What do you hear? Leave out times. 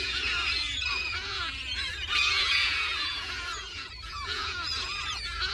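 A large flock of gulls being fed, calling over one another without pause in a dense chorus of short cries, with a low rumble underneath.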